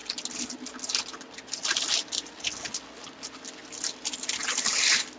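Wrapping rustling and crinkling in irregular bursts as a signed UFC glove is pulled out of its packaging by hand.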